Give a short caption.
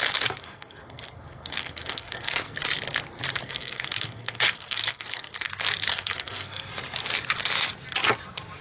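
Foil Pokémon card booster pack crinkling and tearing as it is ripped open by hand.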